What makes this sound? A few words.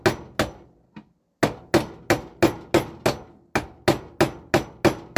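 hammer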